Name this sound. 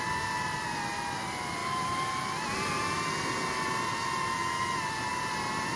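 drone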